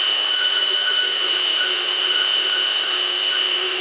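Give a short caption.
Handheld rotary tool with a small milling bit running at constant high speed, cutting along a traced outline in a wooden board. It gives a steady high whine that does not change in pitch.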